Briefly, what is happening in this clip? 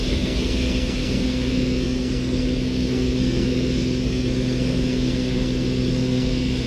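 Small high-wing propeller plane's engine droning steadily at climb power, heard from inside the cabin.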